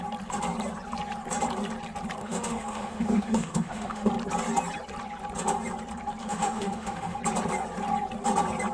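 Thin stream of water from a small hose splashing steadily onto toy cars and sand, over a steady hum.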